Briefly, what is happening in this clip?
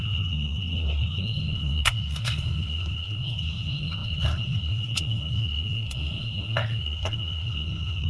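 Night insects keep up a steady high-pitched trill.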